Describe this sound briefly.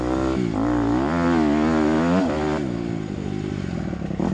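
Dirt bike engine running hard on a trail ride, its pitch rising and falling again and again as the throttle is opened and closed.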